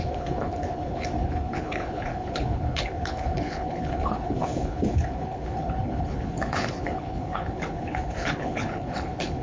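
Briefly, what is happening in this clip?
A chihuahua chewing and licking a grain of cooked rice from a fingertip: faint, irregular small mouth clicks, with a faint steady hum behind.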